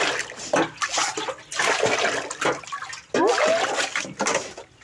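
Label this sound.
pouring water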